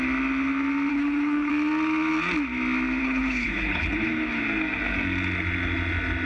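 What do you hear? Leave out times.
160 cc pit bike's single-cylinder four-stroke engine, heard from onboard while riding.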